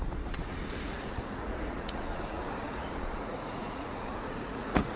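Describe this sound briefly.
Audi A8 D3 3.0 TDI V6 diesel idling with outdoor traffic noise around it while its air suspension raises the body to lift height.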